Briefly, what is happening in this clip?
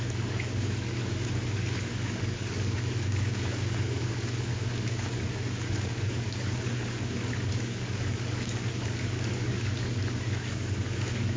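Whirlpool bathtub jets running: a steady low pump hum under continuously churning, bubbling bathwater.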